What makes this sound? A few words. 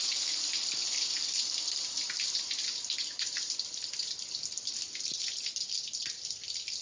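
water spray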